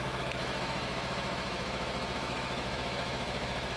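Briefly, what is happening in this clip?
Kawasaki Ninja 300's parallel-twin engine idling steadily.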